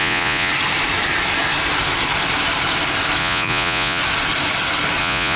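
Raw chicken pieces frying in a curry masala base in a stainless steel pot, a steady sizzling hiss, with one sharp knock about three and a half seconds in.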